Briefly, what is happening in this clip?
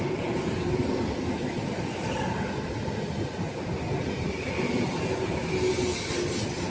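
Frecciarossa 1000 high-speed electric train running past at the platform.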